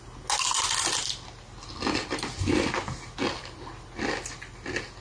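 A Doritos tortilla chip crunching loudly as it is bitten into, followed by about five shorter crunches as it is chewed.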